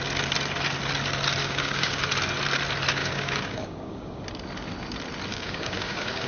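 Small 6 V geared DC motors driving the plastic tracks of a toy excavator's crawler base slowly over paving slabs: a whirring, clicking rattle of gearboxes and track links. It stops briefly about three and a half seconds in, then carries on more quietly.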